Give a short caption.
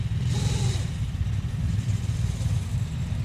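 Racing snowmobile engines running and revving on a snocross track.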